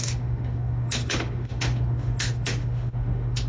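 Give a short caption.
Irregular metallic clicks and clinks of hand tools and bolts as the timing chain cover is bolted onto an LS engine.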